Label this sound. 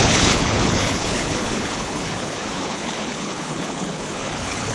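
surf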